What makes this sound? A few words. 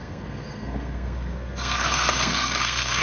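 tempering sizzle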